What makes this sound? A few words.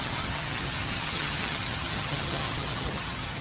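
waves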